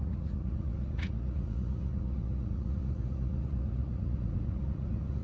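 Steady low hum of an idling engine heard inside the tool truck's box. There is a brief soft rustle about a second in.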